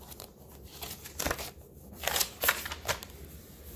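Paper pages and cards of a handmade junk journal being turned and handled, giving a few short rustles, the loudest about halfway through.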